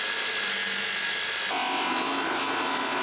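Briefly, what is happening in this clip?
Workshop machine sounds in three stretches: first a steady machine hum with scattered sharp metal clicks and knocks.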